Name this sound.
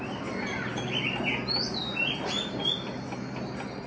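bird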